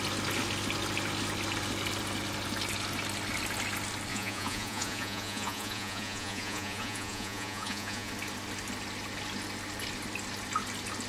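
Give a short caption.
Water jets of a terrarium rain system spraying and splashing onto leaves and glass.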